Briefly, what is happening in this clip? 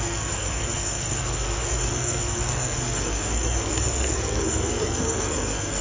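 A steady chorus of insects: a continuous high-pitched, rapidly pulsing trill that never stops, over a low rumble.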